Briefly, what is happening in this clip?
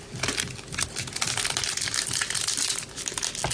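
Foil booster pack wrapper crinkling and tearing as it is pulled open by hand, a dense run of crackles.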